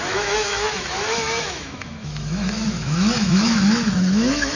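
Sport motorcycle engine revving hard during stunt riding: one long rev climbing and falling in the first two seconds, then a quick run of about four rev blips up and down.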